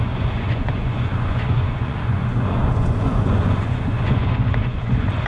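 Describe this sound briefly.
Wind rushing over a handheld camera's microphone in paraglider flight: a steady, loud, low rumble of airflow.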